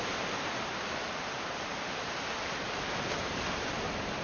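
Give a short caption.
Ocean surf washing onto a sandy beach.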